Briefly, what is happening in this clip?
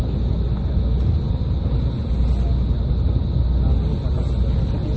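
Steady low rumble of wind buffeting the microphone, with a boat's engine running underneath.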